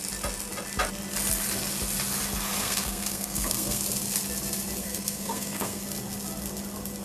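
Banana-leaf-wrapped paneer parcel sizzling as it fries in a non-stick pan, with a few light clicks of handling; the sizzle cuts off suddenly near the end.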